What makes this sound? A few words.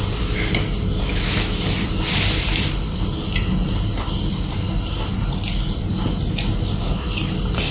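cricket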